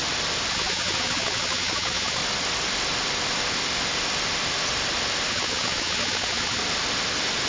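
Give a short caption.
A single continuous 8772 Hz sine-wave test tone: one steady, high-pitched pure tone that holds without change.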